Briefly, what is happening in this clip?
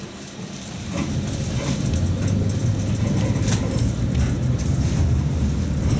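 Tatra T3 tram riding on its track, heard from inside the car.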